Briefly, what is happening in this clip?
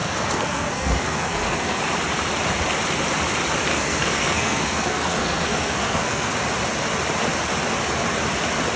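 Rushing mountain creek, a steady flow of water that grows gradually louder.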